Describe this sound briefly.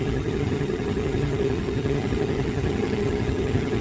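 A steady machine hum with a constant tone, unchanged throughout.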